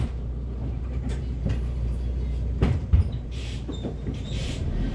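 BredaMenarinibus Avancity city bus heard from inside while driving: a steady low engine drone, with a few sharp knocks about three seconds in and a couple of short hisses soon after.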